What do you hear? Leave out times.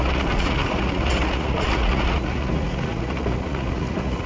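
Truck driving slowly on a slushy, icy road, heard from inside the cab: a steady low rumble of engine and tyres with scattered sharp ticks.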